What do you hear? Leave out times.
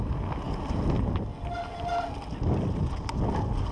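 Mountain bike rolling fast downhill on a gravel and dirt track: steady tyre noise over the loose surface under heavy wind rush on the microphone.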